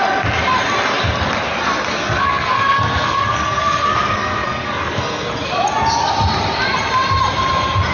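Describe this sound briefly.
A basketball being dribbled on a hardwood court, with short shouts and calls from players and spectators echoing in a large hall.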